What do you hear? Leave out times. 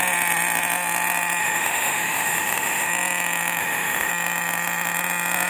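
Tamiya FR-32FX 5.2 cc nitro engine idling steadily as it warms up on its first run.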